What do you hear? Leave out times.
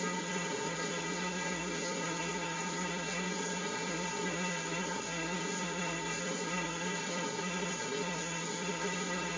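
Steady electrical mains hum: a low, buzzy tone with a ladder of higher overtones that does not change.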